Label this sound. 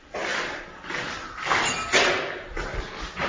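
footsteps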